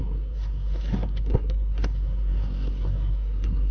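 Steady low rumble of a car running, heard from inside the cabin, with a few soft clicks and rustles of movement, the loudest about one and a half seconds in.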